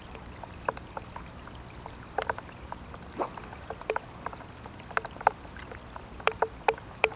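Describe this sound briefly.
Light rain.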